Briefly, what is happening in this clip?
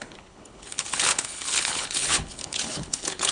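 Baking paper crinkling and rustling as hands fold and roll it tightly around a bacon-wrapped roll, in several bursts with short quieter pauses between them.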